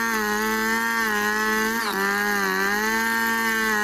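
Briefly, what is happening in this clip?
Stihl 070 two-stroke chainsaw running at full throttle while ripping a log lengthwise into boards.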